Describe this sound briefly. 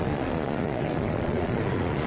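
Steady city road-traffic noise, with a red double-decker bus running close by.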